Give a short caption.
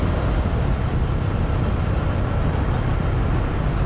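Honda motorbike engine running steadily at cruising speed, with a constant rush of wind and road noise over the on-bike microphone.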